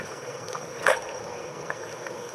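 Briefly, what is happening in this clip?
Water dripping and splashing, with scattered sharp clicks, from a wet freshwater mussel being handled.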